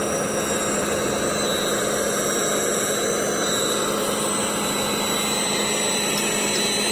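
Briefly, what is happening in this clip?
A 1/14-scale RC dump truck running.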